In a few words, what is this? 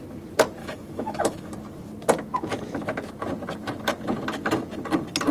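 ratchet screwdriver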